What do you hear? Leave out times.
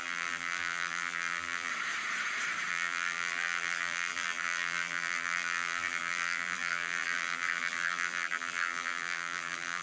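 A large flock of domestic ducks quacking all together, hundreds of overlapping calls merging into one continuous chatter that holds steady throughout.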